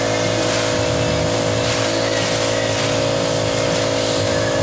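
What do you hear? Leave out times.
A steady mechanical hum throughout.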